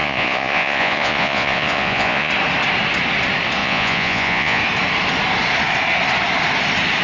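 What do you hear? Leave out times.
Jet engines of an easyJet Airbus A320-family airliner running at taxi power as it rolls along the taxiway, a steady jet rush.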